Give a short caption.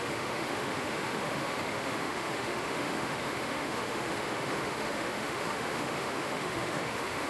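Heavy rain falling steadily: a dense, even hiss that does not change.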